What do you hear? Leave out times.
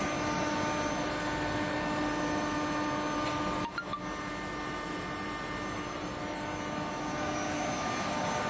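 Variable-speed rotary screw air compressor, its electric motor driving the screw airend, running steadily: a continuous mechanical noise with several steady tones held over it, broken very briefly a few times.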